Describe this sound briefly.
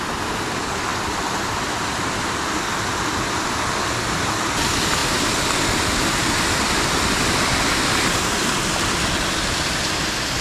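Mountain stream rushing steadily.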